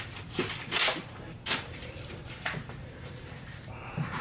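Short scrapes and taps, about seven in all, of a small putty knife scooping grout off a grout float and pressing it into the backsplash tile joints. The loudest scrape comes about half a second in.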